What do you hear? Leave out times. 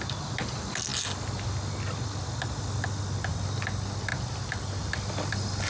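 Rubber radiator hose being twisted and worked loose from a Jeep Cherokee's thermostat housing.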